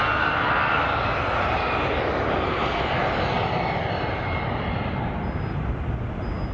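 Airbus A320-214's twin CFM56 turbofan jet engines at takeoff thrust on departure: a loud, steady roar with a high whine that slowly falls in pitch as the aircraft moves away.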